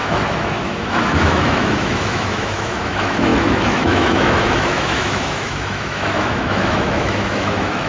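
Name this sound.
swimmer splashing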